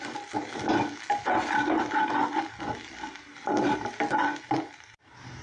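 Spatula stirring and scraping a frying shallot and spice masala around a metal kadai, in three short bursts of strokes with a light sizzle beneath. About five seconds in it cuts off to a steady low hum.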